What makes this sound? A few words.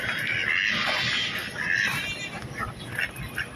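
duck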